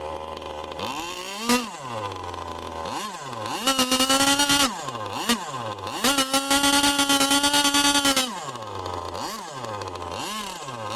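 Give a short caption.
K&B .72 two-stroke glow engine driving a Byro-Jet ducted fan, revved up and down several times to full throttle.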